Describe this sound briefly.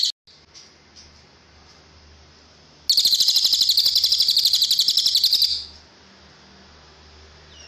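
Crested jay (cililin) giving its rattling 'tembakan' calls. A few sharp separate notes come faster and faster and run into a rapid rattle.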